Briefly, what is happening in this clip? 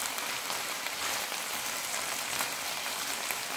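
Chicken breast fillets sizzling steadily in an oiled grill pan, with a few sharp clicks and scrapes as tongs turn and shift the pieces against the pan.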